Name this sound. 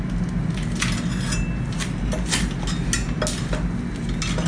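chainring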